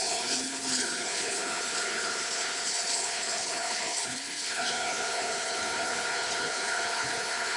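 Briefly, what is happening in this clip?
Handheld electric stone cutter with a diamond blade cutting a granite slab: a steady motor whine over a hissing grind, its pitch dipping briefly several times as the blade bogs under load.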